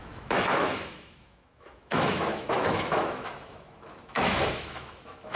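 Four heavy bangs, spaced one to two seconds apart, each dying away over about a second.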